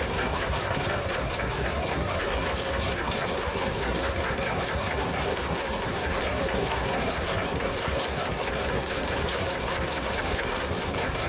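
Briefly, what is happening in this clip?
Single-cylinder hot-bulb two-stroke semi-diesel tractor engine running steadily, its exhaust beats coming fast and even.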